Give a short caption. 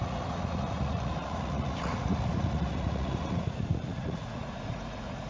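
Case 1370 Agri-King tractor's 8.3-litre six-cylinder diesel engine running steadily.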